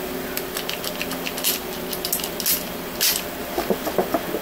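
Small perfume sample atomizer spritzing onto a paper card: a few short, faint hissing sprays, followed by light clicks of the vial and card being handled.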